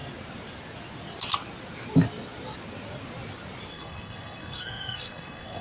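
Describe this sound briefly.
A steady high-pitched whine in the background, with four short rising-and-falling calls spread through it. Two sharp clicks.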